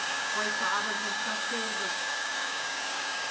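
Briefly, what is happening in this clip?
Handheld hair dryers blowing steadily to dry fresh paint on plaster frames faster.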